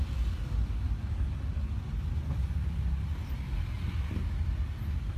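Steady low rumble of a car's engine and road noise, heard from inside the moving car's cabin.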